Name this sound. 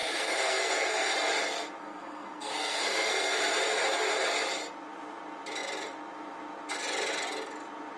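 wood lathe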